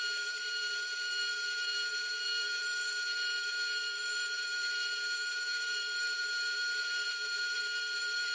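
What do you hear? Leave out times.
Small high-speed power drill running steadily with a constant whine, drilling out small window openings in a scale model.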